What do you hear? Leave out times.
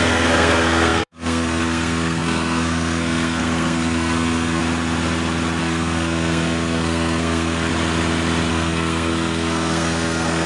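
Light airplane's engine and propeller droning steadily, heard from inside the small cabin in cruise flight.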